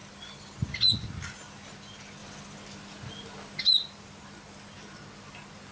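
Small munias (emprit) chirping: two short, sharp calls about a second and about three and a half seconds in, with fainter chirps scattered between.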